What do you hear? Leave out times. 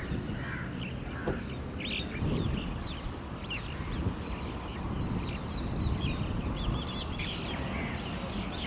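Many birds calling at once: a scatter of short, high chirps and calls throughout, over a steady low background rumble.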